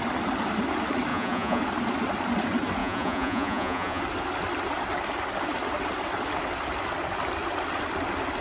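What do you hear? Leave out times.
Shallow rocky creek running over stones and a small cascade, a steady rush of water that starts abruptly a moment in and holds even.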